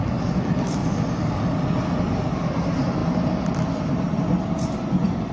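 Odakyu Line train running past Kyodo station: a steady low rumble with a faint whine, over city background noise.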